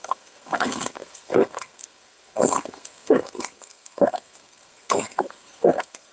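A person gulping down gorosoe maple sap from a mug: a series of short swallows, roughly one or two a second.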